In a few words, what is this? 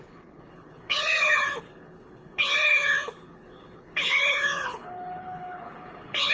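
cat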